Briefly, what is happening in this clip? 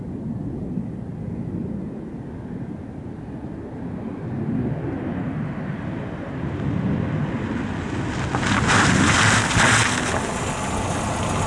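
1983 Ford Escort MK3 1.1 driving past: a rising rush of car noise that peaks and fades.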